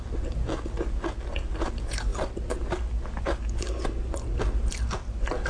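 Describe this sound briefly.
Close-up crunching and chewing of soft ice dusted with milk powder: a dense, continuous run of crisp crunches as mouthful after mouthful is bitten through.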